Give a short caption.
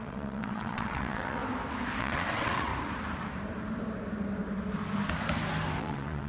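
Road traffic.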